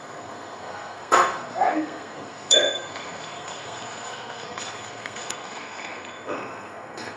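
Bar glassware clinks sharply, and the loudest strike, about two and a half seconds in, rings on as a clear ping that fades over several seconds. Lighter clinks and taps come before and after it.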